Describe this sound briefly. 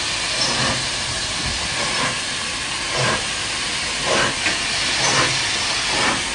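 NG/G16 Garratt steam locomotive No. 87 starting its train from a standstill, with a steady hiss of steam.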